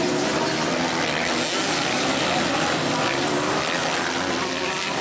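Dirt-bike engines racing at high revs, several engine notes overlapping and wavering in pitch as the bikes accelerate and ease off.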